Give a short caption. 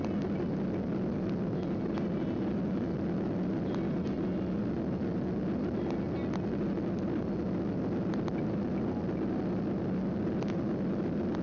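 Steady in-cabin noise of a Boeing 737-800 climbing with flaps up: a low drone from its CFM56-7B turbofan engines under the rush of air past the fuselage, heard from a window seat.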